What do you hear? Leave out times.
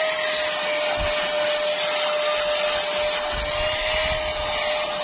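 A few light handling clicks.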